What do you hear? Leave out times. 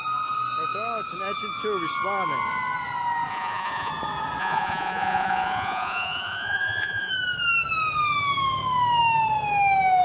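Fire engine siren wailing up and down in repeated sweeps as the truck approaches.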